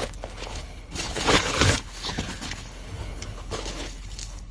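Plastic packaging bags rustling and crinkling as they are handled, in irregular bursts that are loudest from about one to two seconds in.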